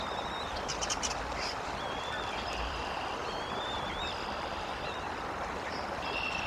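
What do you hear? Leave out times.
Outdoor birds calling.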